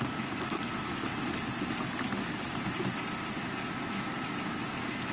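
Sparse keystrokes on a computer keyboard: a handful of scattered clicks over a steady low hiss.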